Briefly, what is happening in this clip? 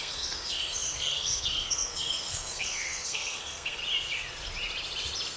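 A chorus of songbirds singing, with many overlapping chirps and trills.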